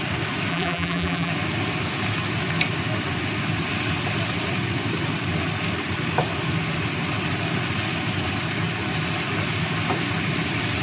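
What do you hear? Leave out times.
Steady hiss of fish, chillies and green tomatoes cooking in a wok over a lit gas burner, with a few sharp taps of the spatula against the pan.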